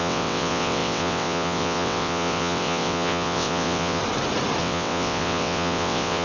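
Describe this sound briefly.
Steady rain sound: an even hiss with faint scattered ticks, unchanging throughout, laid over the pictures as a background track.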